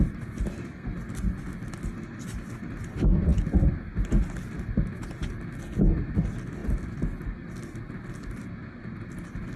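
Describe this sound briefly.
Spatula stirring and folding thick, wet dough in a glass bowl: irregular squelching and scraping, with knocks of the spatula against the glass, several of them louder.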